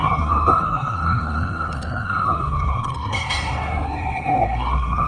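Fire engine siren wailing: its pitch climbs, slowly falls, then climbs again near the end, over a low truck rumble. A short horn blast sounds about midway through.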